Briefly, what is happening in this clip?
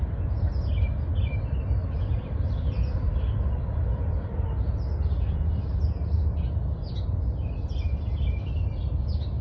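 Small birds chirping in many short, quick calls throughout, over a steady low rumble of suburban background noise.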